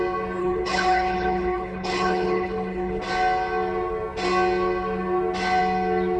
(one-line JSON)
{"title": "Venice, Italy - campane-glocken-bells", "date": "2012-04-04 11:58:00", "description": "mittagsglocken am dorsoduro/ campane di mezziogiorna a dorsoduro / bells at noon", "latitude": "45.43", "longitude": "12.32", "altitude": "5", "timezone": "Europe/Rome"}